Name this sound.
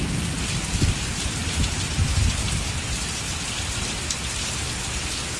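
rain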